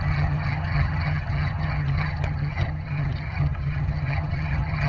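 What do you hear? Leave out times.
Steady wind noise buffeting the microphone of a camera on a moving bicycle, a loud, constant rumble.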